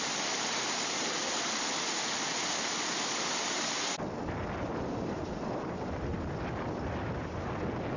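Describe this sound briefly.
Water from a brimming irrigation tank rushing against and over its embankment, a loud steady hiss.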